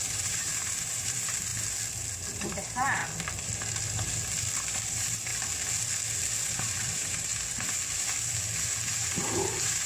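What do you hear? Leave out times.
Sliced leek, canned bluefin tuna and diced ham sizzling in olive oil in a non-stick frying pan, with a steady frying hiss. A spatula stirs and scrapes the food, tapping the pan now and then.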